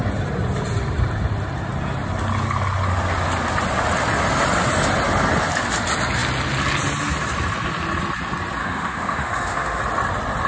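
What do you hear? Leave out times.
Diesel engines of Scania tractor units running as the lorries pull away and drive past one after another, the rumble swelling with each truck.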